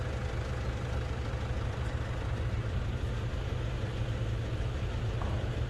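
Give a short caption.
Ferry boat's engine running steadily under way, a constant low drone over a steady hiss.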